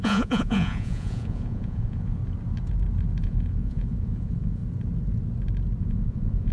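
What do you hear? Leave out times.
Steady low rumble of a car's engine and tyres heard from inside the cabin while driving.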